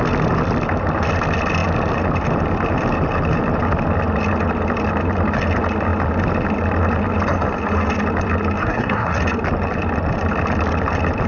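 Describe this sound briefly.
Blokart land yacht rolling along asphalt under sail: a steady rumble from its small wheels on the rough tarmac and the rattle of the frame, mixed with wind rushing over the kart-mounted microphone.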